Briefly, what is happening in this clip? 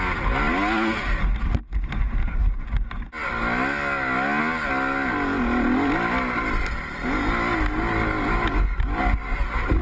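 Honda CRF dirt bike's four-stroke engine revving up and down hard, its pitch rising and falling repeatedly as it claws up a steep loose climb, with rumble and wind from the helmet mount. The sound breaks off abruptly a few times between clips.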